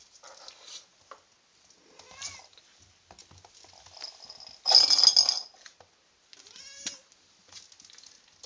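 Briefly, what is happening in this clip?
Snow Bengal kitten meowing: about five short, high mews that rise and fall in pitch.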